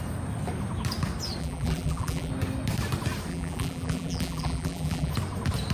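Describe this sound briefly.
Basketballs bouncing on an outdoor court, heard as irregular sharp thuds, with birds chirping and a steady low background rumble.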